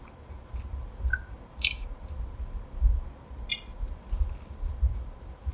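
A person chewing a mouthful of chicken sandwich: soft low bumps from the chewing, with a few wet mouth clicks and smacks, the clearest about one and a half and three and a half seconds in.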